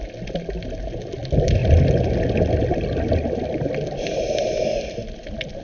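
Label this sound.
scuba regulator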